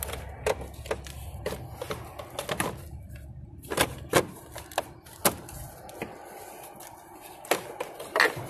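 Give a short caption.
Hard plastic engine-bay covers being handled and pressed into place over the car battery, a string of sharp plastic clicks and knocks.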